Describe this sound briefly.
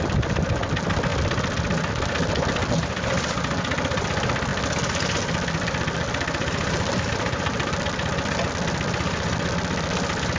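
Small engine idling steadily.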